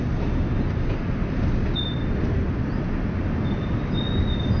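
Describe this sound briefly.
New York City Subway 5 train running along the track: a steady rumble of wheels and car.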